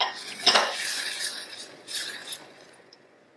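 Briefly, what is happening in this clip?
A silicone spatula stirring vegetables into sauce in a stainless-steel saucepan, with scraping and a few sharp knocks and clinks against the pan.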